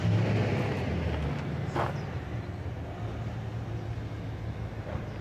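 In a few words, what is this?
vehicle engine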